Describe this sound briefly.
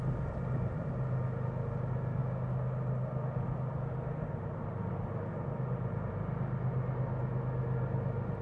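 Diesel freight locomotives running steadily, heard from far off: an even low engine drone with a few steady higher tones.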